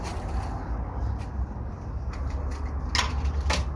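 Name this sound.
handling noise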